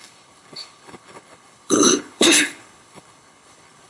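A person makes two short throat sounds, like a cough or a throat-clear, in quick succession about two seconds in, against near-silent room tone.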